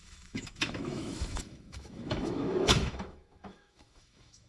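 Rustling and shuffling handling noise with a few light knocks and clicks, loudest in the middle and fading near the end.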